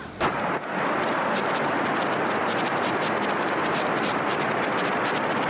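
Floodwater from a breached catchment pond rushing in a torrent close to the microphone, a loud steady roar that starts suddenly about half a second in. A sharp knock comes just before it.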